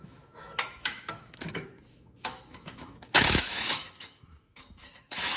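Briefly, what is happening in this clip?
Power drill driving a 16 mm socket on an extension, spinning loosened engine mounting bolts out of a lawn tractor frame in several short runs, with metal clanks and rattles of the socket and tools in between.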